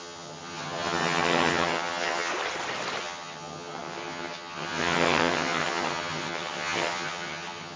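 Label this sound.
ocean waves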